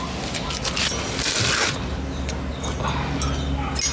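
Metal hand tools being handled while working on the front steering: a brief scraping rush about one and a half seconds in, and one sharp metallic clink with a short ring near the end.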